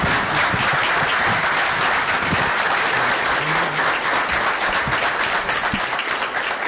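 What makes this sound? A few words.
applause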